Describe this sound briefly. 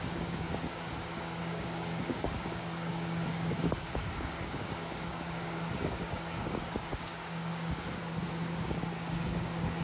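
Lasko Ultra Force Model 3700 box fan running, its motor humming steadily under the rush of air.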